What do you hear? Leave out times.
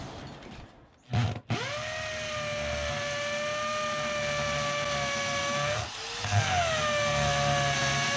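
Cordless drill boring a hole into a concrete step.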